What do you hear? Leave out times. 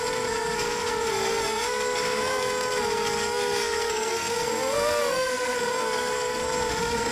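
Wasp 280 FPV drone's brushless motors and propellers whining steadily over a hiss, heard from the onboard camera.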